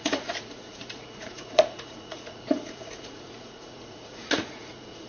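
Spatula folding whipped egg whites into soufflé pancake batter in a bowl: a handful of short, soft taps and scrapes of the spatula against the bowl, the sharpest about one and a half and two and a half seconds in, with a faint steady hum underneath.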